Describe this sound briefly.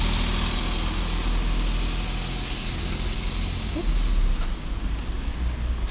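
Road traffic noise.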